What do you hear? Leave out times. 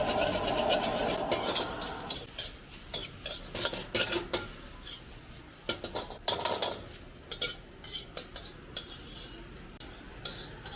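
A metal ladle scrapes and clanks rapidly against a wok as fried rice is stir-fried over the steady rush of a high-flame gas wok burner.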